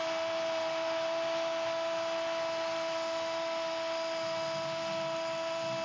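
A Spanish-language football commentator's long drawn-out goal call, "gooool", a single shouted note held at one steady pitch, over the crowd's noise.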